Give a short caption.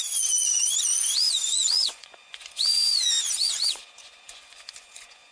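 Dremel rotary tool whining at high pitch as its bit cuts out the corners of a hole in a sheet-metal enclosure. The pitch dips and recovers again and again as the bit bears into the metal.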